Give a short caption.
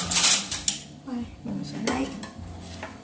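Metal ladle clinking and knocking against a stainless-steel cooking pot and a bamboo basket, in irregular strokes, as chunks of corn on the cob are pushed into the pot of water.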